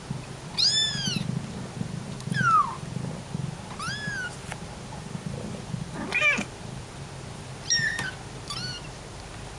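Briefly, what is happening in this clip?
Young Bengal kittens mewing for their mother: about eight thin, high, arched mews, one after another at irregular gaps.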